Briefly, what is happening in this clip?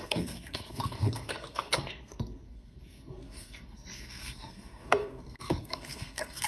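Dog chewing raw meat, with irregular wet chomps and clicks broken by short pauses.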